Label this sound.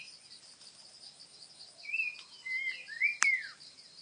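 bird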